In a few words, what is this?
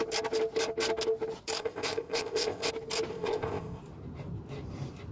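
ratchet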